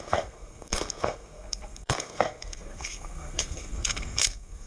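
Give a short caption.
Semi-automatic pistol fired at close range, about three dozen shots in strings with short pauses, many in quick pairs.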